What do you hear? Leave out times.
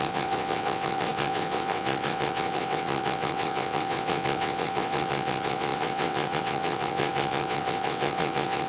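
CNY computerized embroidery machine stitching steadily.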